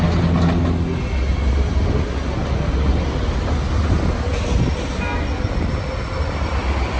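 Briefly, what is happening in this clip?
Electric trolleybus on overhead wires pulling away from a stop.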